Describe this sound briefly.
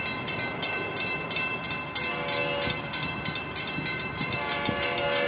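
Railroad grade-crossing warning bell ringing with fast, even dings, while a distant diesel locomotive horn sounds several blasts, the last one long, as a freight train approaches the crossing.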